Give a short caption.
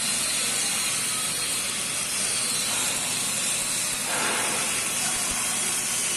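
Stick-welding arc burning on a stainless steel electrode (316/309) while laying a fill pass: a steady crackling hiss, broken by a few louder pops from spatter.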